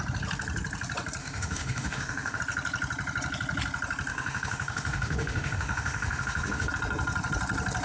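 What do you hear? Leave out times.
Single-cylinder diesel engine of a two-wheel walking tractor running steadily under load while its cage wheels plow a flooded rice paddy.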